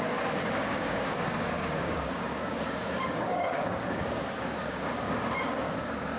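Heavy multi-axle mobile crane driving slowly along a road: its diesel engine and many tyres give a steady running noise, slightly louder about three seconds in.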